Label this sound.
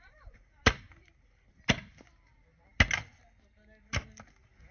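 pickaxe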